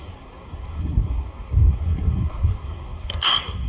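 A single sharp ping of a metal baseball bat hitting a pitched ball about three and a half seconds in, with a brief ringing tone after the hit. A low dull rumble comes just before two seconds in.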